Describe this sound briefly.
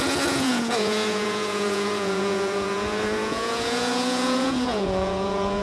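Honda EK Civic's naturally aspirated K24 four-cylinder being revved in short blips.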